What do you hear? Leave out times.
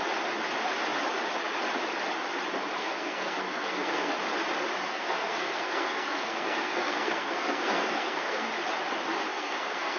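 Steady rushing background noise with no pitch or rhythm, like wind or distant running water.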